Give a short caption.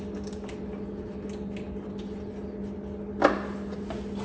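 Light clicks and knocks of metal hardware and panels being handled while an enclosure door is fitted onto a UTV with its bolts started loosely by hand.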